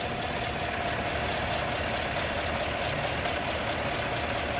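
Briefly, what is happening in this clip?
A 6.2-litre EcoTec3 V8 in a 2017 Chevrolet Silverado 1500 idling steadily, heard from right over the open engine bay.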